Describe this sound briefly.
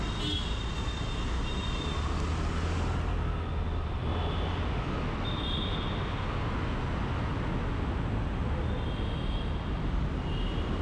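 Road traffic noise with the heavy, steady rumble of wind and riding on a bike-mounted action camera.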